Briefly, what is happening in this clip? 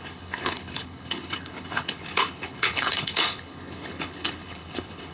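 Stiff clear plastic blister packaging being opened by hand.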